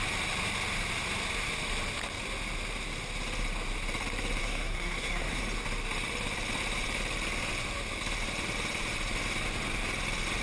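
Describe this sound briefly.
Go-kart engine running hard under full throttle, heard from the driver's seat.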